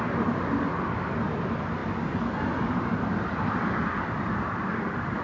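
Steady outdoor background noise, an even hiss with a faint low hum underneath and no distinct event.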